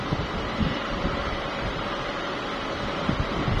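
OCA vacuum laminating machine for phone screens running with a steady, fan-like hum, with a few low thumps over it.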